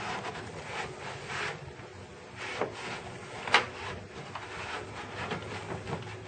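Damp microfiber towel wiping and rubbing inside an empty car battery tray, soft swishing with two light knocks about two and a half and three and a half seconds in.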